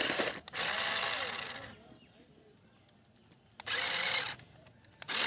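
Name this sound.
RC car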